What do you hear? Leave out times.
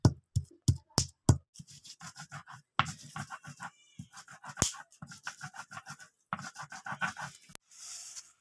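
Whole garam masala spices crushed with a hand stone on a flat grinding stone (sil).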